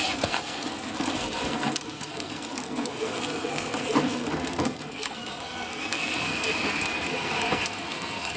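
Electric motor and gearbox of a ride-on toy Jeep running as it drives off, a steady mechanical hum with some rattling clicks. It stops abruptly near the end.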